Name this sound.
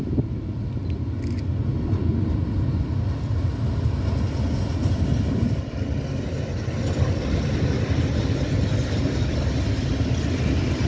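freight train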